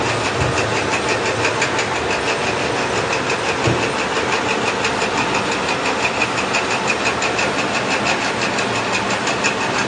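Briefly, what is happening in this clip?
A machine running steadily with a fast, even pulse and no change in level.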